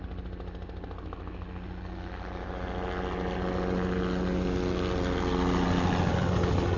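Crop-spraying helicopter flying low, its rotor beat and engine growing steadily louder from about two seconds in as it comes closer.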